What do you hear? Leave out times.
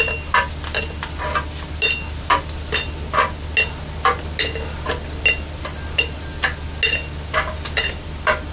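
Metal tongs setting charcoal briquettes one at a time onto a cast iron Lodge camp Dutch oven lid.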